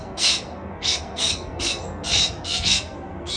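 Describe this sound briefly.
Parrots calling.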